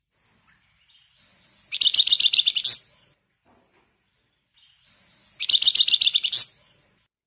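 Javan fulvetta (flamboyan, wergan Jawa) giving two rapid, rattling chatter trills, each about a second long and about three and a half seconds apart. Each trill is led in by a short, faint high note.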